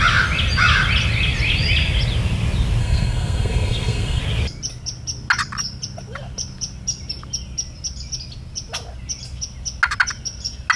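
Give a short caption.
Wild-turkey calling: a few single sharp notes.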